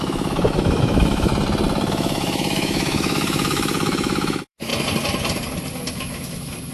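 Small single-cylinder engine of a hand tractor (turtle tiller) running with a rapid, even chugging. The sound cuts out for a moment about four seconds in, then comes back quieter.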